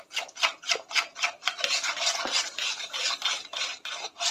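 A steel spoon scraping round a small metal bowl of melted dark compound chocolate, stirred briskly in rapid repeated strokes, about three to four a second. The chocolate is being beaten until the last chunks melt and it turns glossy.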